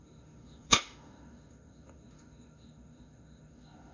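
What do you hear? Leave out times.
Copper-tipped pressure flaker pressing flakes off the edge of a jasper preform.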